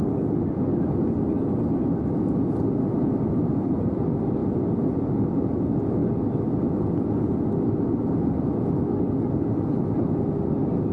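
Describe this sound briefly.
Steady cabin rumble of an Airbus A320neo in descent, heard from inside the cabin, with a faint steady hum on top.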